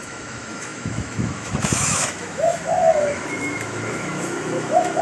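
Pigeons cooing in short arched calls, while the photocopier's sheet-metal cover is handled: a few low knocks about a second in and a short scraping hiss about two seconds in.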